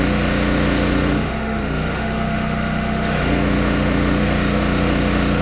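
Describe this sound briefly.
Pressure washer running steadily.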